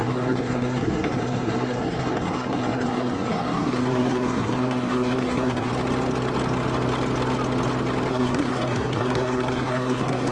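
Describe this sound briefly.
Crawler bulldozer's diesel engine running steadily at low speed, with a constant heavy hum that shifts slightly in pitch a couple of times.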